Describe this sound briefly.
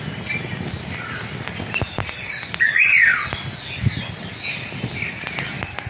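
Wild birds calling.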